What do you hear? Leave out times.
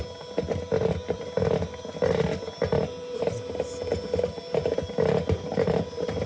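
Chefman electric hand mixer running with a steady motor hum, its beaters beating cookie batter and knocking irregularly against the sides of the mixing bowl.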